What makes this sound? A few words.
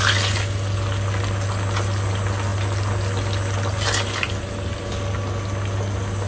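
pouring liquid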